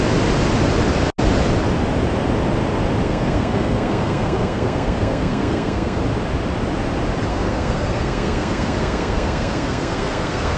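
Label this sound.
wind noise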